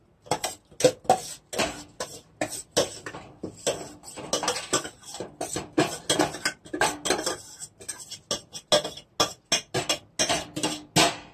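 Washed raw rice being poured and scraped out of a metal bowl into a metal pressure cooker: irregular clattering and clinking of the grains and the bowl against the cooker.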